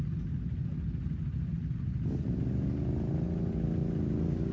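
ATV engine pulling hard as the quad wades through deep water. It gets louder and rises in pitch about two seconds in as the throttle is opened.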